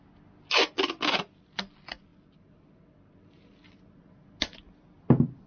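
Masking tape pulled off the roll in three short rips about half a second in, followed by a few light clicks and a dull knock on the workbench near the end.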